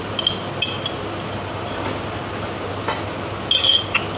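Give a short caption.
Metal spoon clinking and scraping inside a glass jar while the last of the oats are scooped out: clusters of short clinks with a brief glassy ring.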